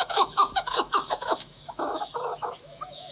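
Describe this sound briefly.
Chukar partridge calling.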